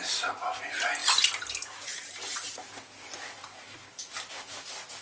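Water from a bathroom tap splashing in a sink as the face is rinsed after a wet shave, in irregular splashes loudest in the first half. Near the end, a towel rubbing the face dry.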